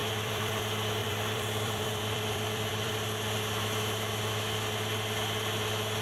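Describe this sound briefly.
Truck-mounted borewell drilling rig running steadily while drilling, its engine and compressor giving a constant drone with a steady hum.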